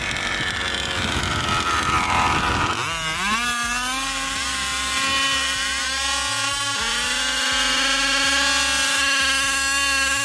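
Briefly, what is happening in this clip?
Small two-stroke gas engines of 1/5-scale RC drag cars running.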